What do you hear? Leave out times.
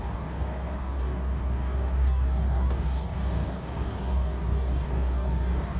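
Light scattered clicks of a screwdriver fastening wires into the screw terminals of a PID temperature controller.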